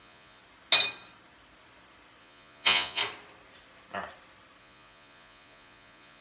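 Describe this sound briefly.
Stainless steel skillet knocking and rattling against a gas stove's metal grate as it is lifted, tilted to swirl the oil and set back down. The knocks come singly and in short clusters, a few with a brief metallic ring.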